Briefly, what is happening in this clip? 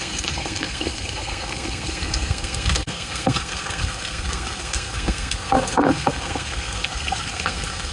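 Water running.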